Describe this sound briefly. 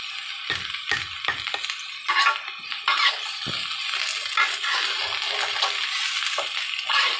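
Tempe pieces with shallots and garlic sizzling in a small black wok as a metal spatula stirs them. The steady sizzle is broken about a dozen times, at irregular intervals, by sharp scrapes and clinks of the spatula against the pan.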